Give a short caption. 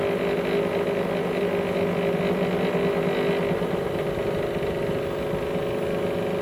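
Steady machine hum made of several steady tones over a low noise.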